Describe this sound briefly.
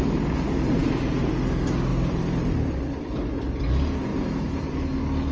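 Engine of a narrow-gauge petrol railcar running steadily as it moves off along the track.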